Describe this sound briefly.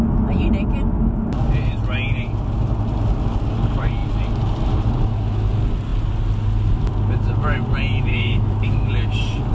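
Mitsubishi Lancer Evolution heard from inside the cabin at motorway speed: a steady low drone of engine and road noise on a wet road.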